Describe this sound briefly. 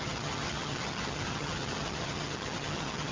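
Steady rush of whitewater from a waterfall and river rapids in full flow.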